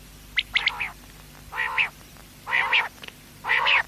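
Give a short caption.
Quail (batair) calling.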